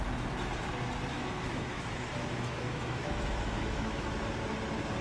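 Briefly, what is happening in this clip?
Heavy diesel work trucks running: a street sweeper truck driving across milled asphalt with dump trucks close by, a steady low engine hum under an even hiss.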